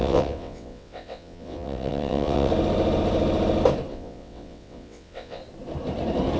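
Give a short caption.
Janome sewing machine straight-stitching bias binding onto a curved quilted edge.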